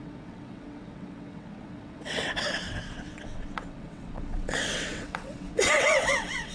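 A man's breathless, wheezing laughter: two breathy gasps about two and a half and four and a half seconds in, then a sudden louder burst of high, wavering laughter about five and a half seconds in.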